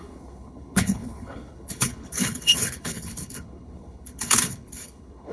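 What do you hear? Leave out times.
Metal charcoal chimney starter, half full of charcoal, set down on a kettle grill's grate.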